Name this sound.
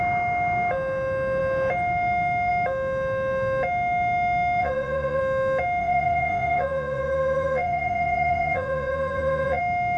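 level crossing alarm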